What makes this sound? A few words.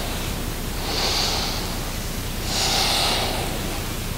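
breathing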